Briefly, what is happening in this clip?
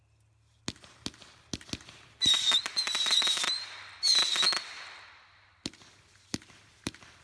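Fireworks going off in quick succession: roman candles and aerial shells popping and bursting in many sharp bangs, with crackling in between.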